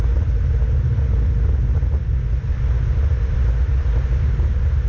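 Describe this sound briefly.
Loud, steady rumble of wind buffeting the camera's microphone on a road bike descending at about 60 km/h.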